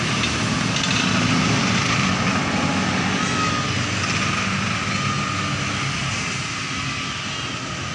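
A running engine's steady noise, the loudest sound throughout, with a calico cat meowing faintly over it.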